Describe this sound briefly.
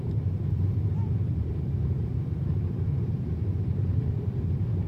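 Steady low cabin noise of a jet airliner in flight during descent: engine and rushing-air noise heard from inside the cabin at a window seat over the wing.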